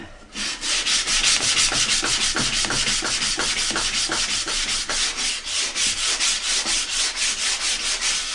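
Hand-sanding a thin wooden stick with fine 240-grit sandpaper: quick, even back-and-forth scratching strokes, about four a second, starting about half a second in.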